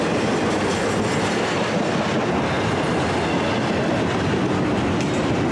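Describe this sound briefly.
Double-stack intermodal container cars rolling past close by: a steady, loud din of steel wheels running on the rails.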